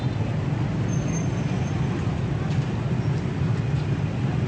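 Dense motorbike and scooter traffic running steadily past on a busy city street, a continuous low rumble of many small engines.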